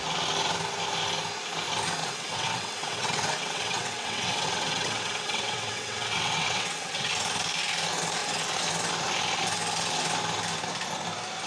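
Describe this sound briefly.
Electric hand mixer running steadily at speed, its metal beaters whipping chilled cream in a glass bowl.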